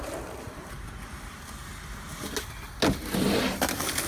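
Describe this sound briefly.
Skateboard on concrete.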